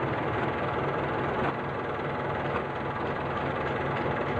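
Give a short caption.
Diesel engine of heavy construction machinery running steadily at idle.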